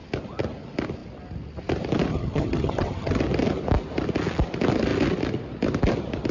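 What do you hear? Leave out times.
Fireworks and firecrackers going off nonstop.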